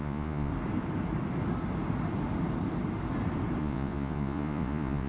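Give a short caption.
Steady jet engine and airflow noise heard inside the cabin of a Boeing 757 on descent, a hum with a few steady low tones.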